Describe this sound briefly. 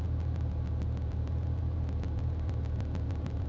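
Steady low drone of a Cirrus SR20's piston engine and propeller in cruise power on approach, heard from inside the cockpit.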